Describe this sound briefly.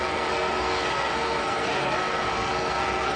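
CNC lathe turning a large metal workpiece: a steady machine hum with several held tones.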